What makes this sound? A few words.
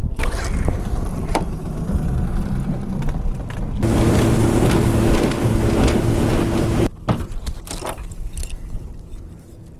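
trolling motor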